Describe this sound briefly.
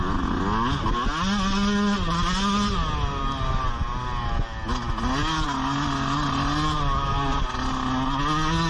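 Yamaha motocross bike's engine being ridden hard, its pitch rising and falling over and over as the throttle is opened and closed and the gears are shifted.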